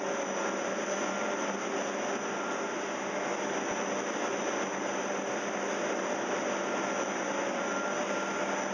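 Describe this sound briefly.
Machinery of a fish feed and pet food processing line running continuously: a loud, steady whirring noise with a few constant tones over it.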